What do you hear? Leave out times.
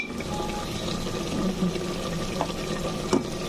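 A steel spoon stirring and scraping shrimp and spice paste around an aluminium pot while it fries with a steady sizzle.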